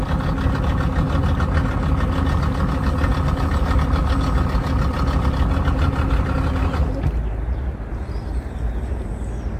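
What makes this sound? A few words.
boat motor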